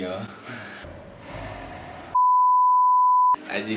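A steady single-pitch censor bleep lasting about a second, starting a little past halfway through, with all other sound cut out beneath it so that a spoken word is blotted out.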